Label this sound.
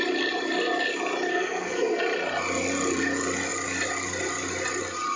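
milling cutter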